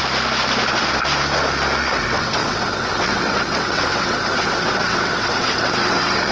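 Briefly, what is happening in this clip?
An engine running steadily under an even hiss, with three short, sharp clicks spread through.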